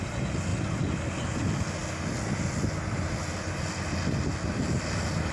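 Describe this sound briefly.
Bulldozer's diesel engine running steadily.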